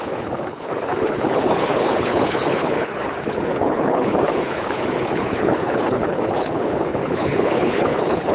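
Choppy lake waves washing up onto a pebble beach, a continuous rushing that swells and eases, with gusty wind buffeting the microphone.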